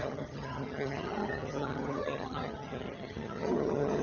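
Chatter of many voices in a busy restaurant dining room over a steady low background hum, with a louder nearby voice near the end.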